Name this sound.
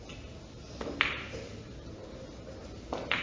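billiard balls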